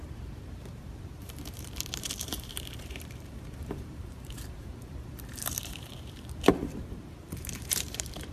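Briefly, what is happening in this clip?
Slime being squished, with many small sharp clicks and pops over a steady low background rumble.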